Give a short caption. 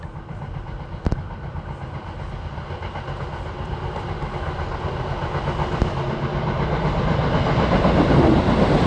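Electric commuter train approaching and passing close by on the rails.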